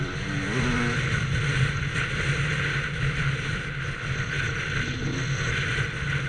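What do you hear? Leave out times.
Yamaha YZ125 two-stroke engine revving up and down while the bike rides a dirt track, with wind noise over the microphone.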